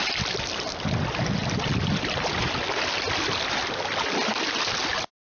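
A released white bass splashing into shallow lake water, then a steady rush of wind and lapping water that cuts off suddenly a little over four and a half seconds in.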